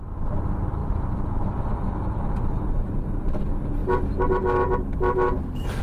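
Steady rumble of a car driving. About four seconds in, a car horn honks in several quick short toots, followed near the end by a loud, noisy burst.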